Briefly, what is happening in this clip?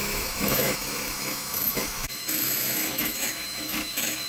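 Electric hand mixer running steadily, its beaters whirring through egg whites and powdered sugar in a glass bowl.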